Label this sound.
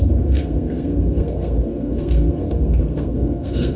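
slime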